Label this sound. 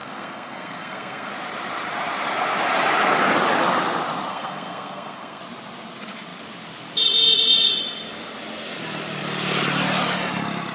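traffic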